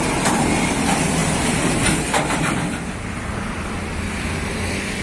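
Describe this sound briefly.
Busy road traffic.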